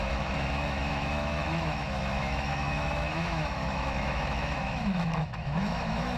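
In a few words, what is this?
race car engine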